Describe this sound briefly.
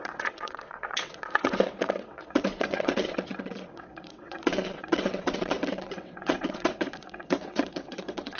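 Many glass marbles rolling and clattering down a wooden wave-shaped marble track, in dense runs of rapid clicks and rattles, and dropping into a clear plastic toy car full of marbles.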